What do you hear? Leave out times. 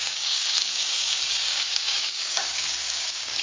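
Pork belly and scallops sizzling on a hot griddle pan, with a few sharp clicks of metal tongs turning the meat.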